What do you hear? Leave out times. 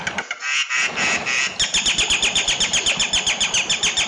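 Jalak nias, a songbird of the starling family, calling loudly in two bouts.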